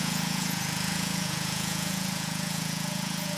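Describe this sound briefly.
Sears ST16 garden tractor's engine running steadily while plowing, its pitch dipping briefly a few times.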